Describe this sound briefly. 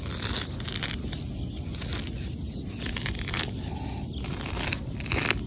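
Steel hand digger being pushed into grass turf and soil, with crunching and tearing of roots and earth as a plug is cut around and levered over. It is a string of short scrapes and cuts.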